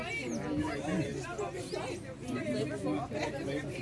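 Several people talking at once, a steady chatter of voices with no clear words and no other sound standing out.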